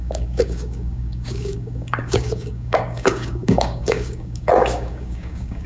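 A stress ball filled with small beads being squeezed and kneaded in the hands: irregular soft squishes and crackles, the loudest about four and a half seconds in.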